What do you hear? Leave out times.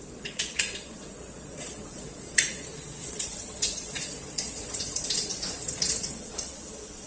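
Mustard seeds popping and spluttering in hot oil in an aluminium kadai while tempering.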